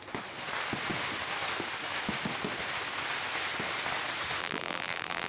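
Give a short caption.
Fireworks going off: a few separate bangs.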